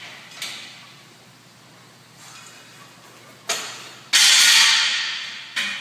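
Gym weights clanking: a few light clicks and a sharp knock, then a loud metal clang that rings and fades over about a second and a half, and one more knock near the end.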